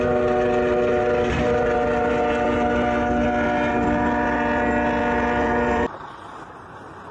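Diesel locomotive's air horn sounding a long, steady multi-note chord over the rumble of the passing train, cutting off suddenly about five and a half seconds in. A much quieter truck rumble follows.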